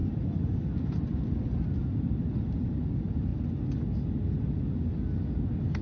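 Airbus A320 cabin noise in flight: a steady, loud low rumble of the engines and the air rushing past the fuselage, heard from a window seat.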